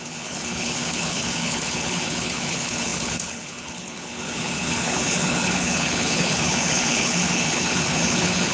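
Tattoo-removal laser handpiece snapping in a rapid run of pulses over a steady machine hum. About halfway through the snapping stops and the cold-air skin chiller's nozzle hisses steadily and louder over the treated skin, until the sound cuts off suddenly near the end.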